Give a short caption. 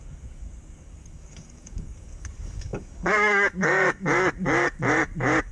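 Hunter blowing a mallard duck call, imitating a hen mallard: single quacks and short runs of quacks.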